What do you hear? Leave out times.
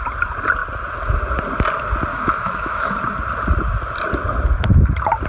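Muffled water noise from a camera held just under the surface by a snorkeler: a steady rushing hiss with irregular low thumps and splashy knocks as the water and the swimmer's movements hit the housing.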